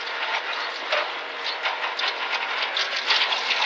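Renault Clio Rally4 rally car running at speed, its engine and drivetrain heard from inside the cabin as a steady mechanical noise with a few short knocks.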